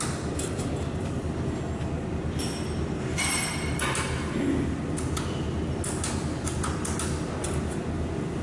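Steady low machine hum from a laser welding machine, with scattered light clicks and knocks as a thin metal sheet is handled on its worktable and its panel buttons are pressed. A brief, brighter hissy burst with a thin tone sounds about three and a half seconds in.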